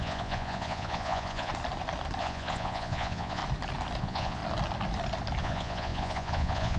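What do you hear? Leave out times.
Shod hooves of a column of mounted cavalry horses clip-clopping on a tarmac road, a continuous many-hoofed patter with no pauses, over a steady outdoor background.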